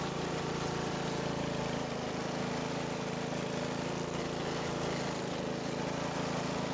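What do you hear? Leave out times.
Car engine running steadily, its speed changing little.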